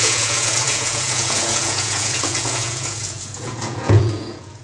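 Water running from a tap in a steady hiss that fades away near the end, with one loud thump about four seconds in.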